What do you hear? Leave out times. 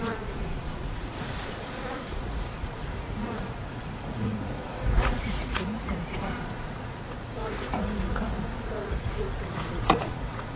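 Flies buzzing around a wildebeest carcass, with a few sharp cracks as lionesses chew on it.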